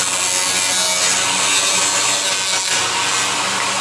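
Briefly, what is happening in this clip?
48-volt three-phase brushless DC motor spinning a robotic trimmer arm's cutting head with a steady hum.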